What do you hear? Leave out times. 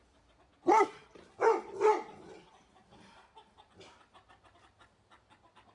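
A dog barking.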